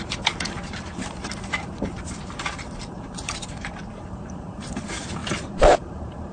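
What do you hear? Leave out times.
Hard plastic building-block pieces of a robot model clicking and knocking as it is handled and turned over.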